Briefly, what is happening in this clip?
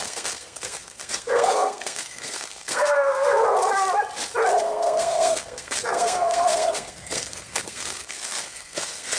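Basset Bleu de Gascogne hounds giving tongue on a hare's scent: about eight drawn-out bays and yelps, unevenly spaced. Throughout there is a steady crackle of twigs and undergrowth.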